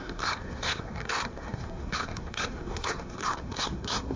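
Newspaper being torn in short, quick rips along the edge of a ruler, about nine rips roughly two a second, as strips are cut off for a paper kite's tails.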